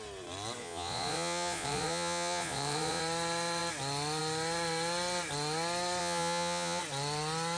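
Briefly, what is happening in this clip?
Two-stroke petrol chainsaw cutting brush and branches.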